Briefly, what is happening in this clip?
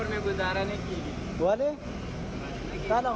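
Voices speaking, over a steady low hum.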